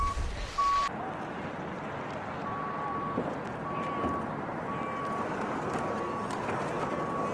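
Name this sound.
backup alarm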